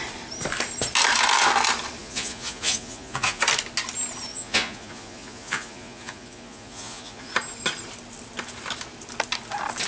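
Dry lasagna noodle sheets clicking and scraping as they are laid by hand into a disposable aluminium foil pan, with a series of light taps and a louder rustling clatter about half a second in.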